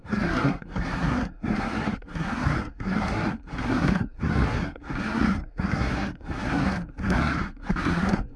Forest Garden, UK - 2-person crosscut
2 June, 19:58